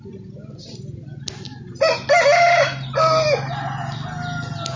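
A rooster crowing: a crow of several linked notes beginning about two seconds in, its last note held long and fading away.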